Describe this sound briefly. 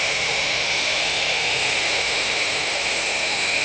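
STARQ ST W4 PRO 2400 W electric pressure washer running with a foam cannon, spraying snow foam onto a car: a steady hiss of spray with a faint even motor hum beneath it.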